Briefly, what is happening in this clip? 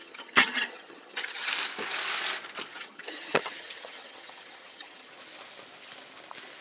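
Food frying in a pan while it is stirred, the utensil scraping and clinking against the pan in irregular bursts over a sizzle.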